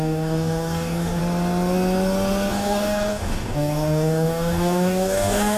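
Single-turbo Mazda RX-7 FD3S 13B twin-rotor rotary engine heard from inside the cabin, pulling hard under acceleration with its pitch rising steadily. About three seconds in it drops briefly for a gear change, then climbs again in the next gear with a faint high whistle rising alongside, before cutting off just at the end.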